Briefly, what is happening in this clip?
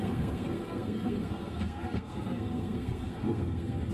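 Inside a Sapporo streetcar M100-type tram running on street track: a steady low rumble of wheels and body.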